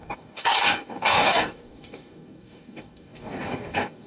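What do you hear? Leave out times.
Kitchen handling noises.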